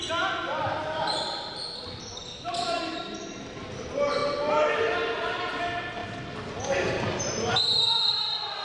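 Basketball being dribbled and sneakers squeaking on a hardwood gym floor during play, with players calling out, all echoing in a large gym.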